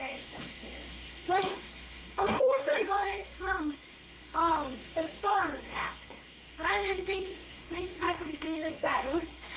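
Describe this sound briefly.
Children talking, with a few sharp clicks of plastic toy parts being handled.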